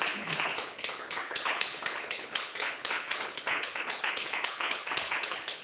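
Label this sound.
applause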